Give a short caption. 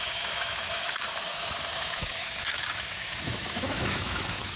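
GeoTrax battery-powered toy trains and plane running on their plastic track: a steady whir of small motors and gears.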